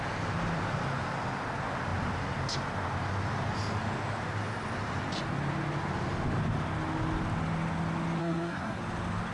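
Steady vehicle and traffic noise with a low engine hum that grows clearer in the second half, and a few faint clicks.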